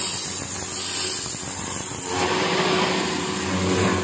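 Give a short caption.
High-pressure fresh-water jet blasting barnacles and weed off a wooden fishing boat's hull.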